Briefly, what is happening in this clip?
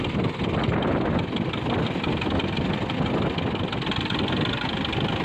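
Belarus tractor's diesel engine running steadily under load while pulling a tine cultivator through the soil.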